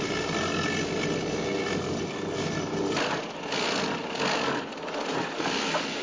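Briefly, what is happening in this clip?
A fishing boat's winch running steadily as it hauls a line of king crab traps up through an overhead pulley, with knocks and scrapes of rope and gear against the wooden hull.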